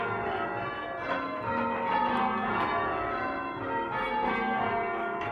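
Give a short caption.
Change ringing on a ring of eight full-circle church tower bells, the tenor about 1,500 pounds: a continuous stream of overlapping bell strikes in rows that run down in pitch over and over, the order shifting from row to row.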